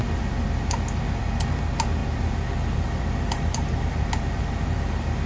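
Computer mouse clicking about eight times at irregular intervals, some clicks in quick pairs, as objects are dragged and placed in 3D software, over a steady low hum.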